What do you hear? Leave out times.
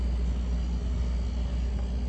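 Refrigerator's R134a hermetic compressor running with a steady low hum.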